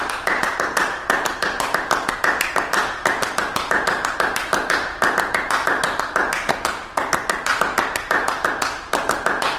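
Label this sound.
tapping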